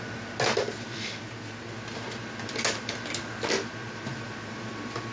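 Steady low machine hum with a faint high tone, broken by three short clicks or knocks, about a half, two and a half and three and a half seconds in.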